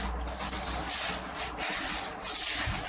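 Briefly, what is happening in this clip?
Bubble wrap and plastic packaging crinkling and rustling in the hands as a recurve bow part is unwrapped, in irregular bursts.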